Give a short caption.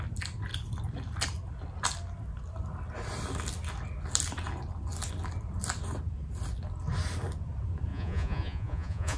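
Chewing and biting of steamed squid and lettuce, with many short wet mouth clicks and smacks and a few louder crunchy bursts. A steady low hum runs underneath.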